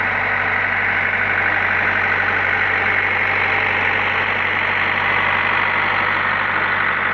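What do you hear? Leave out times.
Zetor 7011 tractor's four-cylinder diesel engine running steadily as it works a potato spinner digger through the field.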